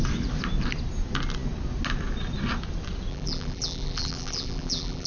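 A few light clicks of small beads knocking together as a strung bead ball is handled. About three seconds in, a bird sings a quick run of about seven short falling chirps in the background.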